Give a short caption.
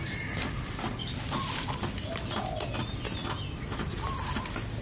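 Rustling and snapping of grass and leafy weeds being pulled and handled by hand, in irregular bursts.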